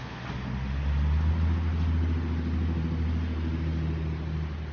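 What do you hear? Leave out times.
A motor vehicle going by.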